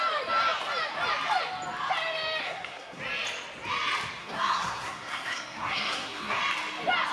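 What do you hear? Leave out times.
A basketball bouncing on a hardwood gym floor as players dribble it, with the many voices of a crowd talking and calling out throughout.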